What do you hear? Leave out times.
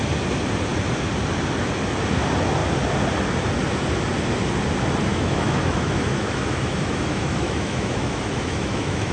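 Steady rushing noise of wind and ocean surf, unbroken and even throughout.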